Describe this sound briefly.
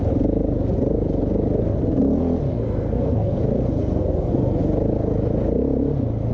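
Single-cylinder engine of a KTM 690 Enduro R, breathing through a Wings exhaust with the large dB killer, pulling off-road under constantly changing throttle, its pitch rising and falling.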